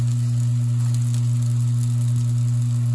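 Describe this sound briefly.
Starch-coated tofu cubes shaken in a plastic container, with a run of light rattling knocks.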